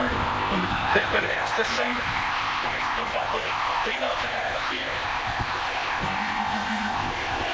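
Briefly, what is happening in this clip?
A basketball arena crowd cheering and yelling continuously.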